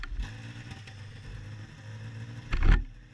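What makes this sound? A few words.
snowmobile engine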